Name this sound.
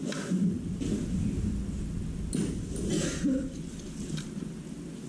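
plastic case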